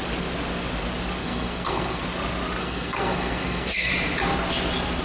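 Tennis ball being bounced and struck with rackets as a point is played: about five sharp knocks, the loudest about four seconds in, over a low steady hiss.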